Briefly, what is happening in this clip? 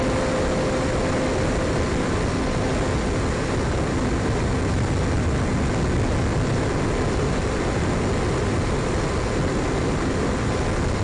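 RC model airplane's motor and propeller running steadily in flight, heard from a camera mounted on the plane, with a dense rush of airflow over the microphone. The propeller hum keeps a fairly even pitch, fading in and out slightly under the wind noise.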